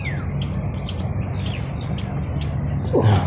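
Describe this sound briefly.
Birds chirping over and over in short high notes, with a few falling whistled calls, over a steady high whine.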